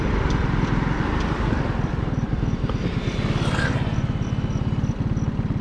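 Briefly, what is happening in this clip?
Motorcycle engine running steadily.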